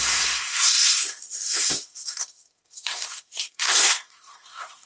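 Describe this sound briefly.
Plastic-wrapped rolls of drawer liner mat handled and set down on a countertop, the packaging crinkling in a series of short rustles.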